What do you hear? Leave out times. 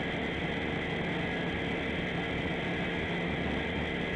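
Align T-Rex 500 electric RC helicopter's motor, gears and rotor running steadily in flight, a loud high whine heard from the camera on board.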